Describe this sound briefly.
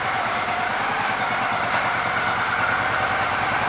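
Honda Shadow ACE 750's V-twin engine idling steadily.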